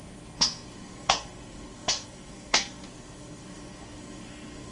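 Four sharp finger snaps in an even, slow rhythm, about one every three-quarters of a second, stopping about three seconds in; after that only a faint steady hum remains.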